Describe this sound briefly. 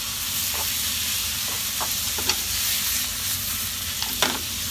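Sliced onions frying in a frying pan, stirred with a wooden spatula that taps and scrapes the pan.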